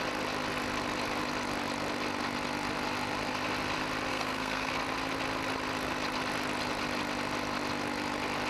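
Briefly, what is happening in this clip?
Small single-cylinder racing engine of a quarter midget, heard onboard, running continuously at nearly constant high revs, its pitch rising and falling only slightly through the turns, with wind and tyre noise underneath.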